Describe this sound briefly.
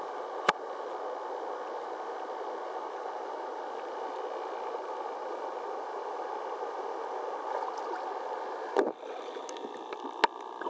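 Steady rushing of river water.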